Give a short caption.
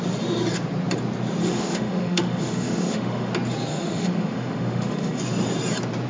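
Water-wetted sharpening stone rasping along the bevelled edge of a steel hedge-shear blade in repeated, uneven strokes, sharpening the edge.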